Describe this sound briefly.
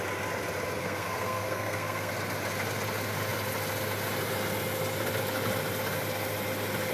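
LOVOL combine harvester running while harvesting: a steady engine drone with a constant high whine above it, unchanging throughout.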